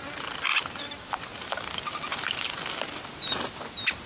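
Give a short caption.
Small birds, bulbuls among them, bathing in a shallow pool: scattered short chirps and sharp clicks.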